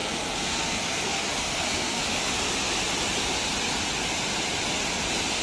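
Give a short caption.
Muddy flash-flood water rushing in a fast torrent, a steady, dense rushing noise of turbulent water.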